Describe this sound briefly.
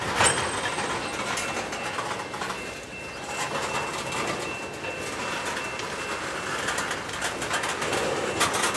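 Freight train tank cars rolling past, steel wheels clicking over the rail joints.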